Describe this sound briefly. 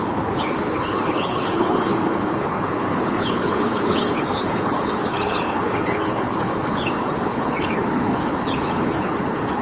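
Small birds in a cattail marsh chirping and calling over and over, many short high notes, over a steady low background hum.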